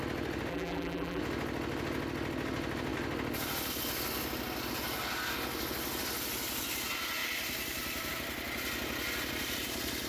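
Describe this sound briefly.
Homemade circular saw bench ripping trembesi (rain tree) wood: the blade cutting through the plank over the steady running of the engine that drives it. The cutting noise rises and falls as the plank is fed through.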